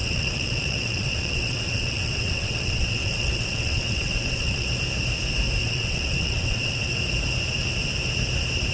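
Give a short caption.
A steady, unbroken high-pitched drone of forest insects, over a low steady rumble.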